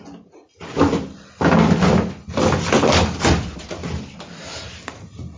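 Clothes being handled and moved out of a wooden wardrobe: rustling with a few knocks and thuds against the wardrobe, loudest between about one and four seconds in, then quieter handling.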